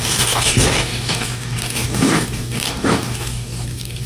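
Bubble-wrap packaging crinkling and rustling as it is handled, with irregular small crackles.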